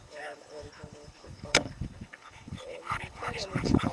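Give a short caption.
Intermittent talking.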